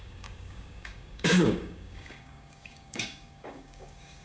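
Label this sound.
cough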